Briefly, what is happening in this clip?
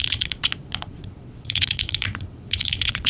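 Fast typing on a Frog Mini keyboard fitted with Venom MX and Rapter MX Extreme: a dense stream of keystroke clacks, broken by three short pauses.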